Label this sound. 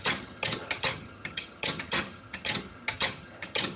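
electromechanical counter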